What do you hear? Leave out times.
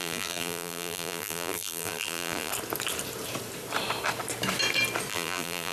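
Close-miked chewing and slurping of jjapaghetti (black-bean instant noodles).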